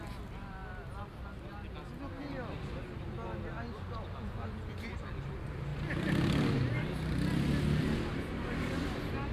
cologne, ebertplatz, afternoon conversations
soundmap nrw: social ambiences/ listen to the people - in & outdoor nearfield recordings
Cologne, Germany, 28 May 2009, 11:40